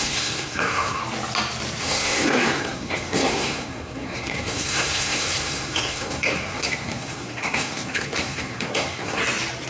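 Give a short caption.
Eating sounds from stewed beef ribs eaten by hand: wet chewing and smacking, with irregular small clicks and rustles.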